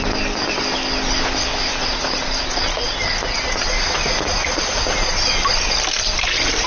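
Riverside outdoor ambience: an insect trilling in a steady pulse of about five beats a second over the hiss of flowing river water, with scattered small clicks and knocks. A brief rustling hiss comes about five and a half seconds in.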